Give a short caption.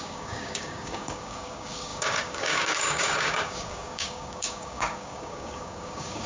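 Plastic K'nex rods and connectors clicking and clattering faintly as they are handled and fitted together, in scattered single clicks and short bursts of several clacks.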